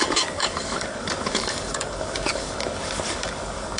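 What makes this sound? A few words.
clicks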